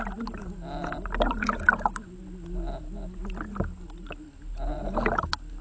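Underwater gurgling and sloshing of water around a camera moving through a lake, with a wavering, warbling tone and many scattered clicks and knocks.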